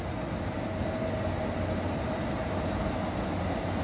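Steady low engine rumble with a faint, even whine held over it.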